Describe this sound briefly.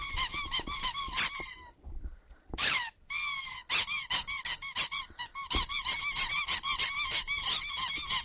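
Green rubber squeak toys squeezed rapidly in both hands, giving loud, high, wavering squeals.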